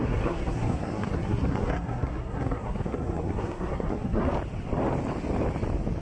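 Wind buffeting the microphone of a handheld camera carried along a street: a continuous, uneven low rumble that surges and falls.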